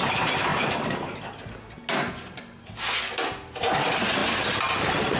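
Honda GX340 single-cylinder engine on a Wacker generator running rough and unevenly: it sags about one and a half seconds in and picks back up about a second and a half later. The mechanic puts this rough running down to the carburetor insulator block, not the carburetor.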